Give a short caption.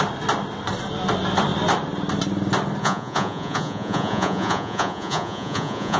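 Metal spatulas chopping shaved shawarma chicken on a steel tray.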